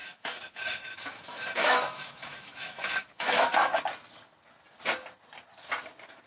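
Stainless steel food bowls clinking and clattering as a litter of German Shepherd puppies eats from them and knocks them about, some in a metal bowl stand. Irregular clinks with two louder clanks, about one and a half and three and a half seconds in, then a few scattered clinks.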